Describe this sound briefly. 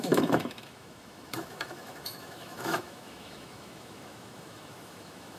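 Hands working a piece of vinyl tubing onto a small fuel fitting: a quick flurry of clicks and rustles.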